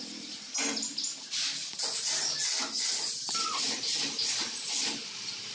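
Irregular metal clinks, knocks and scrapes from hands and tools working on the steering column of a steel tube-frame buggy, with a sharper knock about half a second in and a short squeak a little past the middle.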